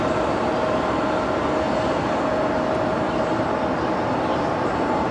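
Freight train rolling on the rails, a steady rumble of wheels with a constant high ringing tone over it.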